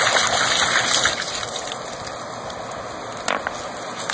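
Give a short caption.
A dog splashing through shallow water.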